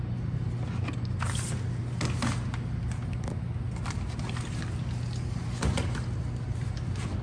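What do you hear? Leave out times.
Colamark A117H drum-wrap labeler running with a steady low motor hum.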